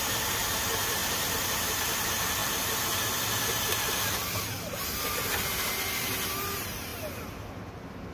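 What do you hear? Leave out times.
Power drill boring into a 6x6 spruce fence post with a long bit.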